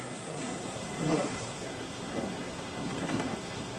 Grand wind play inside of old farm building